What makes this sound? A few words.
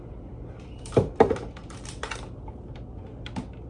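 ring light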